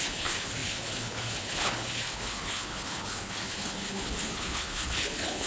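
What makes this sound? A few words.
whiteboard eraser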